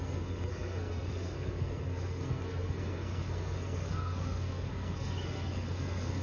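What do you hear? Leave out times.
Steady engine hum, as of machinery or vehicles running.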